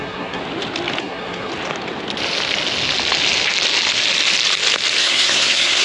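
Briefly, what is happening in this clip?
Brook trout frying in butter in a pan.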